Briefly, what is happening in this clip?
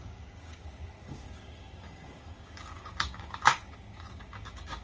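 Plastic takeaway container lid being pried open by hand.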